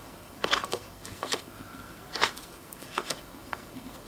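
Folded paper cards being handled: a few short, soft rustles and flicks of card stock as a card is picked up and opened.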